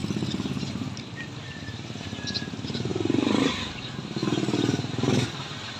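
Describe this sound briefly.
A motorcycle engine running steadily.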